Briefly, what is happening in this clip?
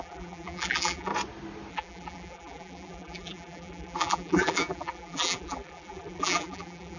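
Small ratchet and socket clicking in bursts as a carburettor mounting nut is wound down and tightened on a Stihl BG86 two-stroke blower.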